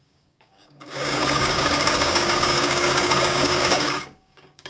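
Singer 467 electric sewing machine running at a steady speed as it stitches through a piece of material. It starts about a second in and stops about three seconds later, followed by a couple of light clicks.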